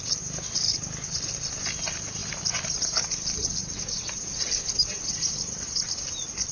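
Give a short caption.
Steady high-pitched chirring of crickets, with irregular rustling and light scuffling clicks as kittens pounce at a large beetle among straw and plastic.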